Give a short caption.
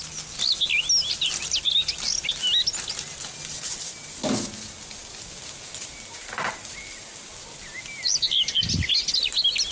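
Rice being stir-fried in a metal wok: a spatula scrapes and turns it in bursts over a faint sizzle of hot oil, with a few sharp knocks of the spatula against the wok. There are quieter pauses between the bursts of stirring.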